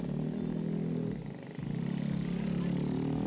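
Motorcycle engine running under way, with a brief drop about one and a half seconds in as the throttle eases, then picking up again.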